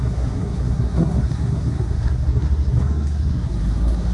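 Engine of the vehicle moving a portable storage building on wheels, running steadily with a low hum, with a few faint knocks.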